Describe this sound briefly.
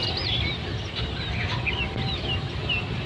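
Small birds chirping and twittering over a low rumble, with a few sharp clicks scattered through.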